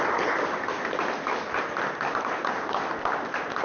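Audience applauding. The clapping is dense at first and thins out about a second in to scattered individual claps.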